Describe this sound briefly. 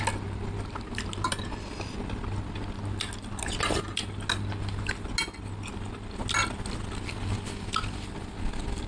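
Metal spoons and forks clinking and scraping against ceramic bowls of noodle soup in many short, irregular clicks, with slurping of noodles and soup between them.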